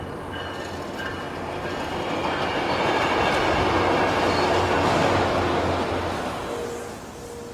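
Railroad crossing warning bells chiming, then a passenger train passing close by; the train's noise swells to a peak midway and fades near the end.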